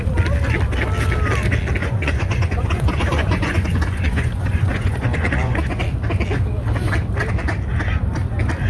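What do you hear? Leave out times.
Mallard ducks quacking now and then over a steady low rumble, with people's voices in the background.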